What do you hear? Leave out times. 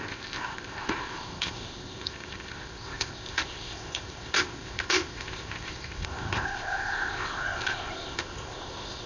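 Hands preparing purple vegetable stems: a scatter of sharp clicks and snaps as the stems are peeled and broken into pieces.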